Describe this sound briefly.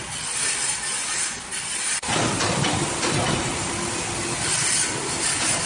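Sawmill machinery running with a steady hiss and rumble, broken by frequent clanks and knocks.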